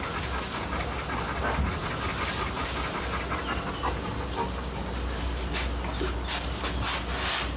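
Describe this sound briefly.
A large dog panting.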